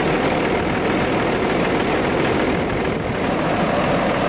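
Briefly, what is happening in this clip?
Cummins ISX inline-six diesel engine in a Peterbilt 386 idling steadily.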